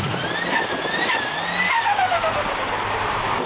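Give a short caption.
Turbocharged car engines being revved. The turbo's whistle rises with each rev and glides down when the throttle closes.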